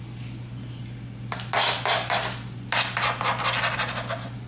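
Metal spoon scraping and rubbing over a hard floor through spilled white powder: short scrapes about one and a half seconds in, then a longer run of strokes from about three seconds to four and a half.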